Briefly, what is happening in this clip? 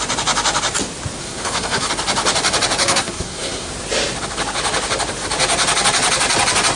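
Fineliner pen scratching faintly on sketchbook paper in quick hatching strokes.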